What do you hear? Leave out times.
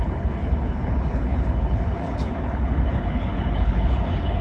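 GB Railfreight Class 66 diesel locomotive hauling a freight train as it approaches, its two-stroke V12 engine running with a steady rumble and several steady whining tones.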